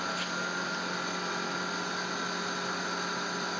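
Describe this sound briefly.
Sachman X12 CNC milling machine, retrofitted with DC servo drives, running a roughing pass in AISI 304 stainless steel. It makes a steady whine of several fixed tones over the noise of the cut.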